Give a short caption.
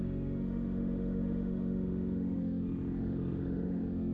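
CFMOTO 850 ATV engine running at a steady, moderate throttle on a dirt trail, heard from the rider's seat. The engine note dips and rises gently a few times as the throttle is eased and opened.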